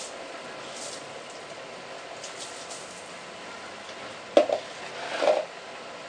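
Motorcycle being washed by hand: a steady wet, fizzing hiss with scattered light taps, and two louder short rubbing sounds about four and a half and five and a half seconds in.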